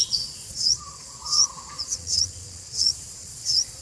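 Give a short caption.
Sooty-headed bulbul nestlings begging.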